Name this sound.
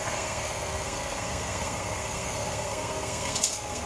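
engine room machinery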